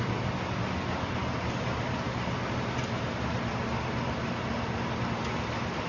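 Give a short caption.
Fully automatic baby wet wipe production line running.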